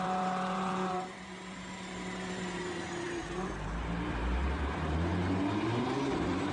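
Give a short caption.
Audi RS3's 2.5-litre turbocharged five-cylinder engine running on a chassis dyno: held at steady revs.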